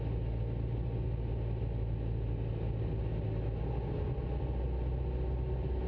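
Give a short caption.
Piston engine and propeller of a single-engine light aircraft droning steadily, heard inside the cabin.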